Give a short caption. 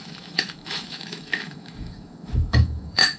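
The lightweight aluminium handlebar of a child's bike seat being tapped with a steel Allen key.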